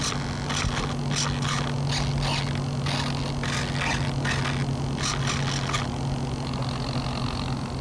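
Short bursts of whirring from the E-flite P-51D Mustang's control servos, about a dozen in the first six seconds, as the control surfaces are worked in a pre-flight check. A steady low hum runs underneath.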